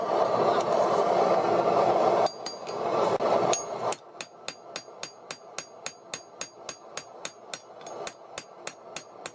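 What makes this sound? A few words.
hammer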